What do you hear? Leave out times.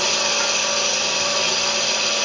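Bandsaw running and cutting through a thick slice of dry tree stump: a steady machine whine made of several held tones over the noise of the blade in the wood, shifting slightly a few times.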